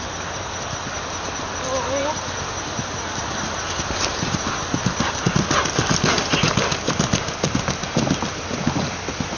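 Hoofbeats of a grey Oldenburg gelding cantering on turf. They grow louder as the horse comes close, are loudest about five and a half to six and a half seconds in as it passes, then fade as it moves away.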